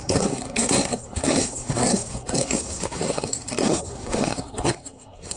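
Small metal hand shovel digging into forest soil and conifer-needle litter: a quick run of scrapes and crunches, several a second, that stops about five seconds in.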